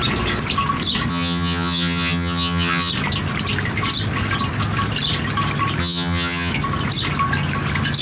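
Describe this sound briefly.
Water from a garden bird-bath fountain dripping into the basin.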